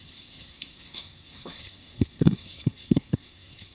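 A quick run of about six short, dull, low thumps a little past halfway through, following a quiet stretch.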